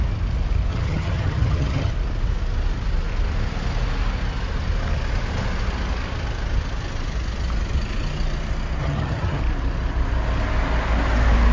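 Night street traffic noise with wind rumbling on the microphone: a car's engine hum that stops about nine and a half seconds in, then noise swelling over the last few seconds, with a short loud sound just before the end.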